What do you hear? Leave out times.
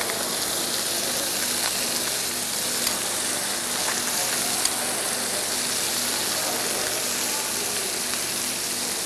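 Sea bass fillet and potatoes frying in oil in a non-stick pan: a steady sizzle as tomato, pepper and onion sauce is spooned in around them, with a few faint clicks.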